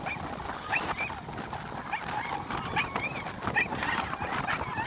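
A crowd of plungers shrieking and yelling as they wade into cold sea water: many short, high-pitched cries overlapping, over steady surf and wind noise.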